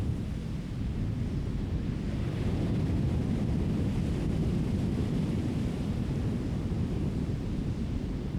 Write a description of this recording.
Sound of the waves, The weather is very hot, Circular stone coast, Zoom H2n MS +XY